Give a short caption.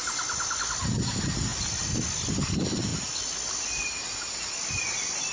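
Outdoor ambience of birds chirping and giving short trills over a steady, evenly pulsing insect chirp.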